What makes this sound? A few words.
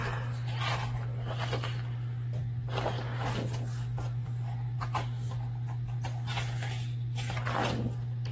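book pages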